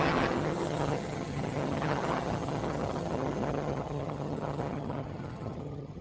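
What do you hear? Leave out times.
Motorcycle engine running while riding in traffic, its note rising and falling through the gears, with wind rush at speed.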